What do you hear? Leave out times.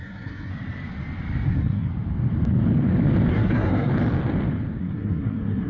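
Jet aircraft roar: a deep rumble with a high turbine whine.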